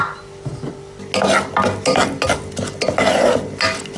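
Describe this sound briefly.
A wooden spoon stirring chopped onion and garlic in oil in a speckled nonstick pot.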